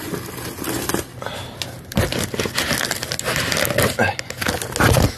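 A cardboard box being cut open with a small blade: tape and cardboard scraping and crinkling, with several sharp knocks as the box is handled, the loudest near the end.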